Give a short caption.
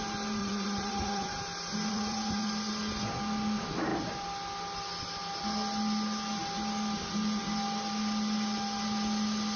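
A DIY CNC router running, its spindle turning steadily while a fine bit cuts glider ribs from 3 mm balsa sheet.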